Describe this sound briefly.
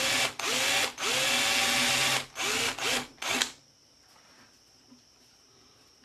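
Handheld power drill with a small bit, run in short trigger bursts to drill eye sockets into a lure blank of coffee beans set in resin; the motor pitch rises and falls with each burst.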